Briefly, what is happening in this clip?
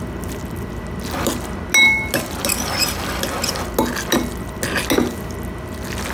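A fork clinking and scraping against a ceramic bowl while mixing sauce-coated instant noodles.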